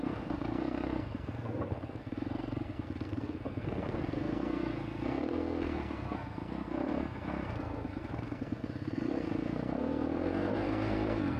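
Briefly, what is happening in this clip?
Dirt bike engine running continuously, rising and falling with the throttle.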